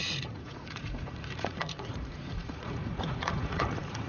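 Road bike setting off: a short scuffing hiss at the start, then a few sharp mechanical clicks, typical of cleats snapping into clipless pedals and the freehub ratchet ticking. The loudest click comes near the end.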